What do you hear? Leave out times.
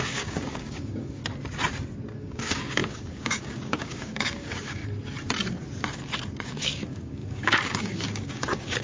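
Old card-mounted photographs being flipped through by hand: stiff card stock sliding and scraping against the neighbouring cards in short, irregular rustles.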